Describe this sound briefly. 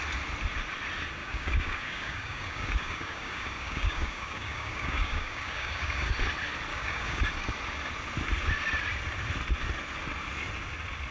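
Wind buffeting the microphone of a camera riding on a longboard, over the steady roll of the board's wheels on asphalt.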